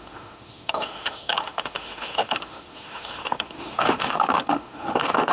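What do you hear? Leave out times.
Steel chainsaw chain rattling and clinking as it is taken off the bar and handled over a board, in scattered bursts of small metallic clicks.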